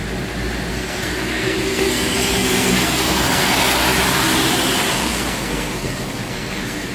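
A vehicle passing by, its noise swelling over about two seconds and fading again, over a steady background hiss.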